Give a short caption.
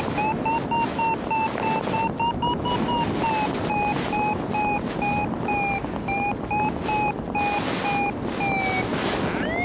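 Paragliding variometer beeping in quick, steady pulses.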